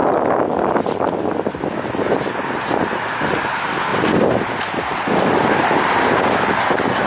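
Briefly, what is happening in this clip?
Wind buffeting the microphone in a loud, uneven rush, with scattered knocks and bumps as suitcases are lifted and loaded into a car boot.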